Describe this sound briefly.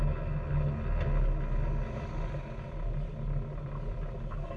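Honda Pioneer 700-4 side-by-side's single-cylinder engine running steadily under way on a dirt trail.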